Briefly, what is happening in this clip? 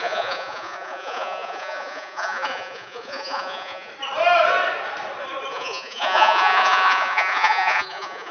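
Live court sound of a pickup basketball game: a basketball bouncing on a hardwood floor and players' shoes hitting the floor, with players calling out, all echoing in a large gym. The sound comes in many short knocks.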